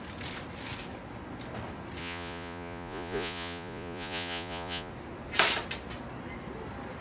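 Parchment baking paper rustling and crinkling in a series of short rustles as it is pulled back from the sides of a large baked castella sponge cake, the loudest about five seconds in.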